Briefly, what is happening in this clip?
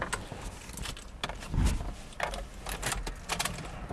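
Seatbelt being pulled across and latched: irregular metallic clicks and jangles over the low rumble of a Honda Civic Si's 2.0-litre K20 engine idling.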